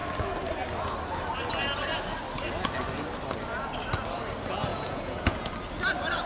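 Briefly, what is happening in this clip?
Players shouting and calling to one another during an amateur football match, with the ball being kicked and bouncing on a hard outdoor court.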